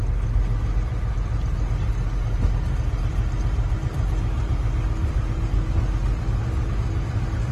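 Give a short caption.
Diesel goods truck running along a road, heard from inside the cab: a steady low engine rumble with road and cab noise.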